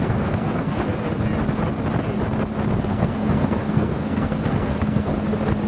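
Motorboat engine running steadily under way, a constant hum, with heavy wind buffeting the microphone and water noise.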